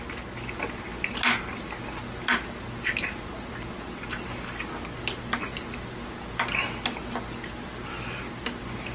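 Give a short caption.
Close-miked eating of steak and baked beans: chewing and wet mouth sounds, with scattered sharp clicks and taps of a plastic utensil against the plate.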